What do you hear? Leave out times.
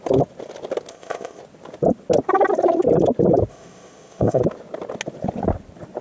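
Handling noise from small plastic parts and their plastic bags being picked through: irregular rustling and clicking in several short clusters.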